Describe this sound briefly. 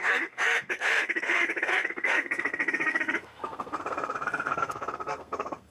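Ducks quacking: long runs of rapid, evenly repeated quacks, broken by a few short pauses.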